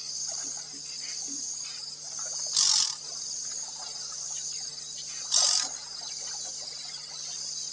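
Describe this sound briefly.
Night insect chorus chirring steadily.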